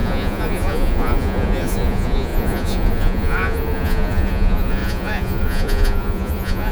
Huangpu District, Shanghai - Line 8 (Shanghai Metro)
From South Xizang Road Station to Laoximen station, Binaural recording, Zoom H6+ Soundman OKM II